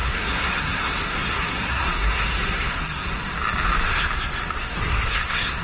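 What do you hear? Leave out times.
Skis sliding over groomed snow.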